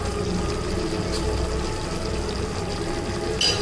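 Gravy simmering quietly in an iron kadai, a faint steady bubbling sizzle, with one short click about three and a half seconds in.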